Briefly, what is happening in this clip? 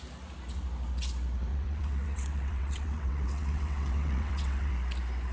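Street sounds heard while walking beside a city road: traffic passing on the road and a strong steady low rumble on the microphone.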